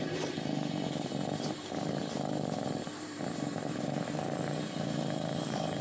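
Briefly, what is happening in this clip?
Domestic tabby cat purring close up while it washes itself.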